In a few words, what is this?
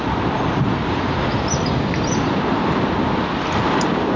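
wind noise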